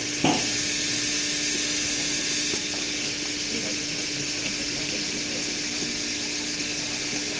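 CNC milling machine cutting a workpiece clamped in a vise, with coolant spraying onto the end mill: a steady hum over a steady hiss. A brief knock sounds about half a second in.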